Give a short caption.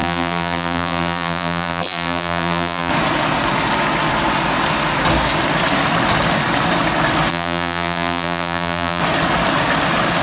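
Chicken pot pie filling simmering in an enamelled cast-iron pot, a steady bubbling hiss.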